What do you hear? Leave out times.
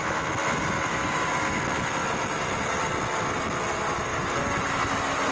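Motorcycle engine running under way.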